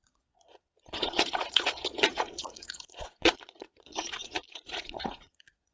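Close-miked chewing of sauce-coated mushrooms, a wet crunch made of many small clicks. It starts after about a second of quiet, has one sharper click near the middle, and comes in a second run of chewing before stopping near the end.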